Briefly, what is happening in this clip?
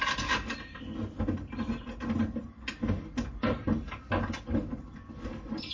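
Handling of a chrome battery tray and hold-down frame in a car boot: an irregular run of clicks and knocks as the metal parts are moved and set in place.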